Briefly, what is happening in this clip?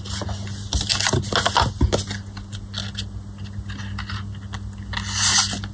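Paper and card being handled on a cutting mat: rustling, sliding and light taps.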